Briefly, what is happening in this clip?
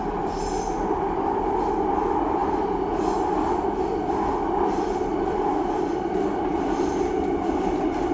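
Subway train running on its tracks through a tunnel.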